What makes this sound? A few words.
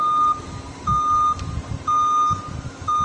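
backup alarm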